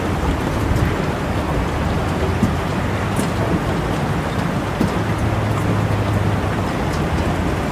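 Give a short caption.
Steady rain falling.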